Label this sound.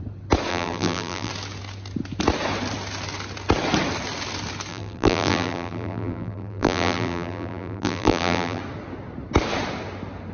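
fireworks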